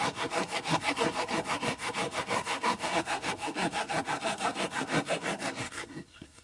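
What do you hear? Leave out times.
A hammer driving nails into wooden poles, a series of sharp blows.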